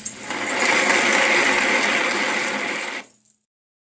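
Sequined costume and beaded jewellery rattling and jingling as the wearer moves, a steady rustling rattle for nearly three seconds that cuts off suddenly.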